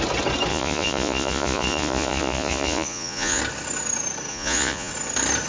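Tractor engine sound running steadily. About three seconds in it cuts to a different engine sound: a low drone with a high whistle that rises sharply and slides back down about once a second.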